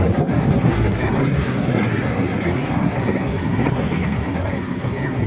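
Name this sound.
freight train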